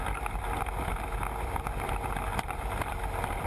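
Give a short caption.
Sea-Doo personal watercraft running at speed: a steady engine drone under the rush of water and spray along the hull, heard from a camera mounted on the craft's nose.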